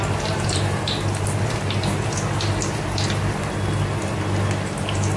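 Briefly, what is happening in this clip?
Onion pakoras deep-frying in hot oil in a kadai, nearly done: a soft sizzle with scattered small crackles and pops, over a steady low hum.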